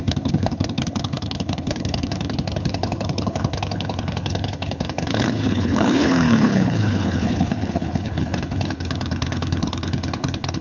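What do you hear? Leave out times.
2009 Harley-Davidson Sportster 1200 Custom's air-cooled, fuel-injected 1200 cc V-twin idling through Vance & Hines slip-on exhausts.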